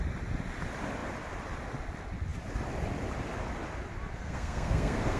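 Small sea waves breaking and washing onto the shore, with wind buffeting the microphone; the wash swells and grows louder about four and a half seconds in.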